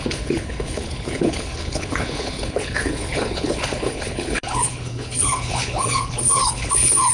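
Seven-week-old puppies jostling at a nursing mother dog: faint scattered ticks and small squeaks, then, about four seconds in, a run of about six short whimpers, each rising and falling in pitch.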